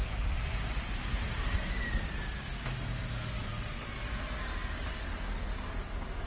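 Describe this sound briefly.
Street traffic: vans and cars passing close by on a wet street.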